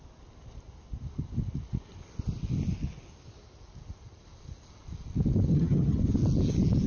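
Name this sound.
wind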